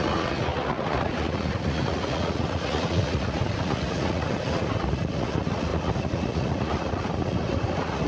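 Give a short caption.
Motorcycle ride through traffic.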